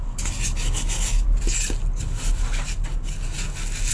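Hands rubbing and handling a white foam head form while a felt band with elastic is fitted over it: irregular scratchy rustling strokes with a few light ticks.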